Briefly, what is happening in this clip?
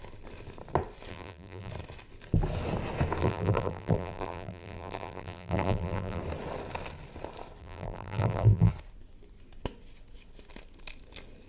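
Reformed gym chalk bars being crushed and crumbled by hand.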